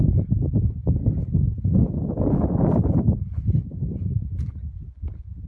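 Wind rumbling and buffeting on the microphone in open country, rough and uneven, louder for a second or so in the middle.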